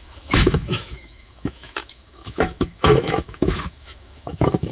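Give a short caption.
Split firewood pieces clunking against one another as they are handled and dropped onto a pile.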